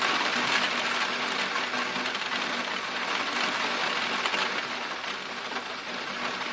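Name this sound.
rain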